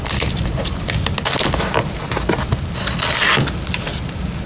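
Razor blade of a handheld laminate trimmer slicing the overhanging veneer off a wood strip: two short scraping, tearing strokes, about a second and a half and about three seconds in, with a few light clicks of the tool before them.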